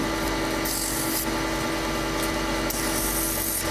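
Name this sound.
wood lathe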